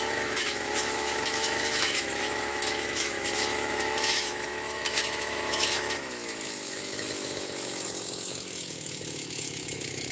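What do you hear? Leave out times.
Firman FGB389 backpack brush cutter's engine running at high revs while its blade cuts through brush and saplings, with frequent sharp clicks and cracks as the blade hits woody stems.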